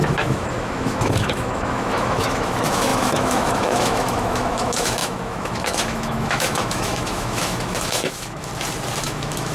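Clear plastic bag of Styrofoam packing material being handled and squeezed: a continuous crinkling rustle with scattered sharp crackles, the loudest about a second in.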